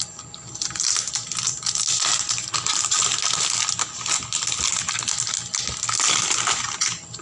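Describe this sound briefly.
Clear plastic wrap on a perfume box being torn and crinkled as the box is unwrapped, with scattered clicks and taps of fingers on the cardboard.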